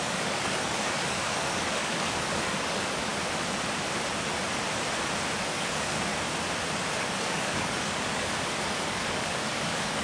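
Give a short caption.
Whitewater rapids rushing steadily.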